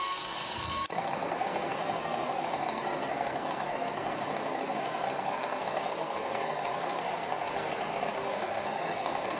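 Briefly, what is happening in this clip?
Radio-controlled scale model trucks running, a steady mechanical hum and whir.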